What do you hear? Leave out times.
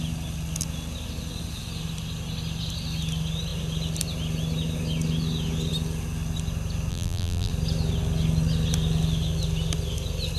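Outdoor ambience: a steady low hum with many short, high chirps over it, and a few faint clicks.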